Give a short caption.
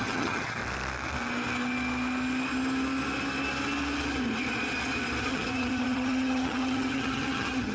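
In-car sound of a Hillman Imp-based Singer Chamois race car's engine running hard at high revs.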